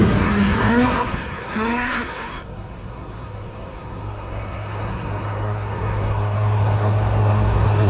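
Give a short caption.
Engine of a 2008 Polaris Sportsman ATV fitted with snow tracks, being ridden.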